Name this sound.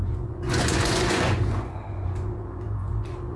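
plastic packet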